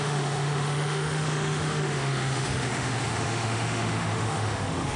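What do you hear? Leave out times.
Unmuffled engines of full-size demolition derby cars running and revving, their open exhaust pipes jutting up through the hoods. The pitch rises and falls several times as the cars drive and push. A few sharp bangs come through, from cars slamming into each other.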